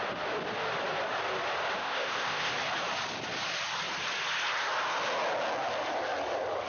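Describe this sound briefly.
Saab JAS 39C Gripen's single Volvo RM12 turbofan at full power, taking off and climbing away.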